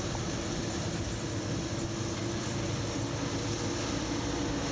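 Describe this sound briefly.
Claas Lexion combine harvesters working in a rapeseed field, a steady loud drone of diesel engine and threshing machinery.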